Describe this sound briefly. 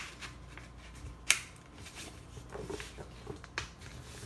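Sheet of printer paper being handled and folded by hand on a tabletop: rustling and sliding, with sharper crinkles and taps as the folds are creased.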